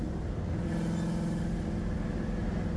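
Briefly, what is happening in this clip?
Ford Maverick GT engine pulling up through the gears.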